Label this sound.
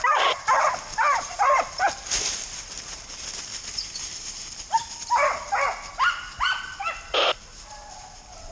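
dog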